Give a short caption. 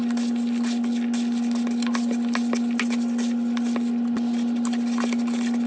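Hands squeezing and kneading a soft, crumbly dough in a plastic bowl, with scattered sharp clicks and sticky smacks.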